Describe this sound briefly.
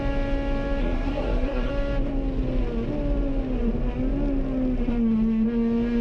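Honda EG Civic race car's B18 four-cylinder engine running hard, heard inside the stripped-out cabin.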